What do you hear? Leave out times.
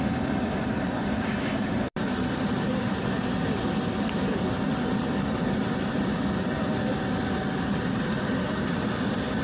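Steady whine and rumble of a parked Bombardier Global Express business jet running at idle: one constant tone over a low hum.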